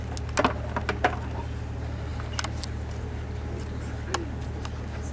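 Steady low rumble and faint crowd murmur of an open-air gathering, broken by a handful of sharp clicks and knocks, the loudest a quick cluster about a second in.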